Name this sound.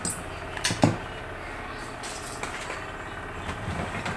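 dishes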